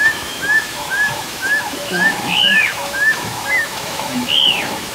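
Wild birds calling: one repeats a short arched note about twice a second, while a louder, higher arched call comes twice over it.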